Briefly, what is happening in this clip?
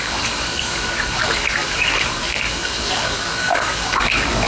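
Pond water splashing and sloshing as a man wades through it waist-deep.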